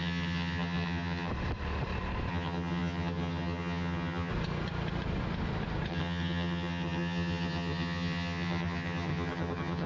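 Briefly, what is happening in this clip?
Rental go-kart's small petrol engine driven hard. Its pitch climbs as it speeds up and drops back as it slows, several times over, with a steady loud low rumble underneath.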